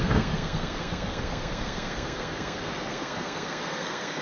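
Mountain stream rushing steadily, an even hiss without breaks.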